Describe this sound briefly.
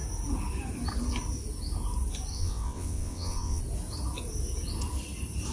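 Rural outdoor ambience.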